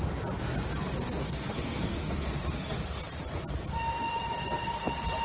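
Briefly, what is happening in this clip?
Steam-hauled train of vintage Centoporte coaches behind locomotive 640.003 rolling past at low speed, a steady rumble of wheels on the rails.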